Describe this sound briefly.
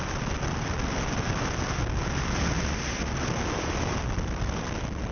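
Loud, steady wind rushing over a helmet camera's microphone during a skydive, from freefall through to flight under the open parachute.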